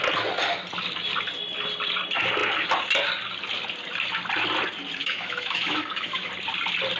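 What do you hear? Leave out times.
Kitchen tap running steadily into a stainless steel sink as pots and utensils are rinsed under it, with splashing and scattered clinks of steel dishes.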